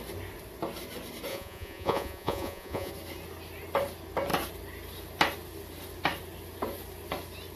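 A wooden spatula stirring and scraping scrambled eggs around a frying pan, with about a dozen irregular knocks and scrapes against the pan, the loudest a little past halfway.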